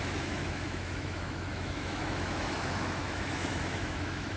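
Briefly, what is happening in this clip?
Small waves breaking and washing up a sandy beach.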